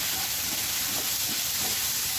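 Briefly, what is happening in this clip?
Chopped garlic and ginger-garlic paste frying in oil in a pan, a steady sizzle, with a wooden spatula stirring and scraping against the pan now and then.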